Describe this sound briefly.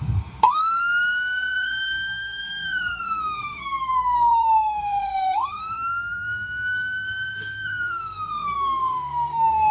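Siren of a 2019 KME Panther fire pumper wailing.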